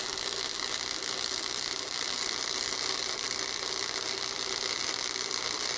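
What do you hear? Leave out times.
A $99 Harbor Freight wire-feed welder turned up to its maximum setting, running one long continuous arc on 11-gauge steel stock.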